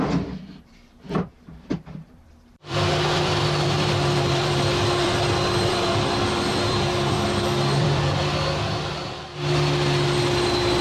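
A few light knocks and handling sounds. Then, a little over two and a half seconds in, the dust collection switches on: a loud, steady rush of air with a low hum. It dips briefly near the end and then runs on.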